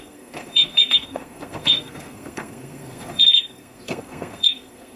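Pen-style voltage tester beeping as it is held to live wiring: about eight short, high beeps at uneven spacing, one held a little longer about three and a half seconds in. The beeping is the tester picking up voltage: still a little bit of power there.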